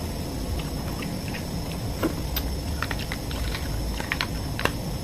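Small irregular clicks and cracks of a cooked crab's shell being pried apart and picked at by hand, coming more often in the second half, over a steady low background hum.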